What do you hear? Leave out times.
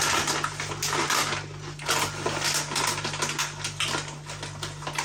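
Close-up chewing of crunchy Nibbley Nobblies crisps.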